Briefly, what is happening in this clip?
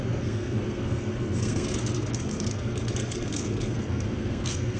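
Steady drone of a paint spray booth's ventilation fans.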